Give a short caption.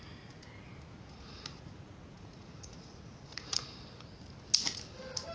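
Hands handling a new smartphone and peeling its protective plastic film, with scattered crinkles and sharp taps.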